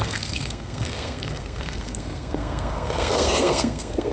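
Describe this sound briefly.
Fingers mixing cooked white rice into pork curry gravy on a plate: many small wet clicks and smacks.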